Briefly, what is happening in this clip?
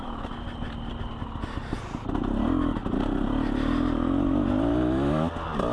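KTM Freeride 250R two-stroke engine running under load on a trail ride, its revs rising and falling repeatedly with the throttle.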